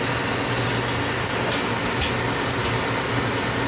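A pancake frying in a cast-iron skillet, a steady hiss, over the low hum of a microwave running with bacon inside, with a few faint ticks.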